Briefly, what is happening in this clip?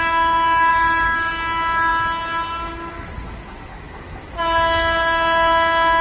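WAG-12B electric locomotive's horn sounding two long, steady single-pitch blasts.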